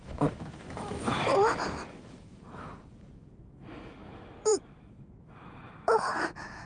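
A young woman's breathy gasps and short sighs, loudest between about one and two seconds in, with a few fainter breaths and small voiced sounds after.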